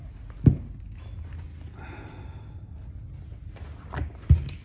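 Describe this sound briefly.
Hand-stitching leather around a handle.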